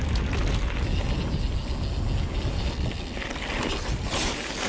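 Mountain bike being ridden over a trail: tyre noise and a steady low rumble of wind on the microphone, with a brief rush of louder noise about four and a half seconds in.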